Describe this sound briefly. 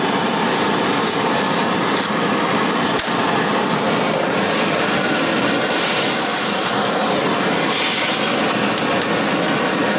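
Gas torch flame hissing steadily as it heats a steel flywheel rotor.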